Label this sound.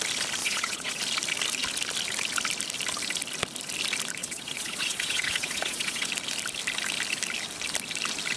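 frying chicken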